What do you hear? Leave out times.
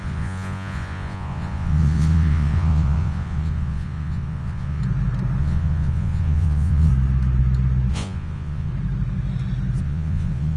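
2003 Audi RS6's stock twin-turbo 4.2-litre V8 heard from inside the cabin, running under light load.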